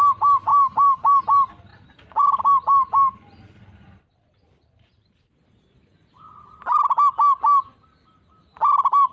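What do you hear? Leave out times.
Zebra dove (perkutut) singing: about eight loud bursts of rapid, staccato cooing notes, some joined by a softer, purring trill, with a short pause after the first two bursts.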